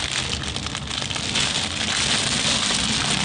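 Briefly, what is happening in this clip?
Thin plastic packaging bags crinkling and crackling as hands unwrap the monitor's cables and accessories.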